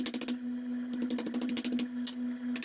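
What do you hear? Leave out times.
Kitchen knife chopping raw chicken on a wooden cutting board in several quick runs of rapid strokes, over a steady low hum.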